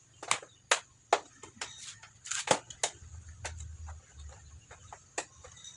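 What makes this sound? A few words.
plastic panel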